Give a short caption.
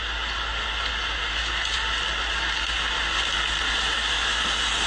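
Steady outdoor street ambience.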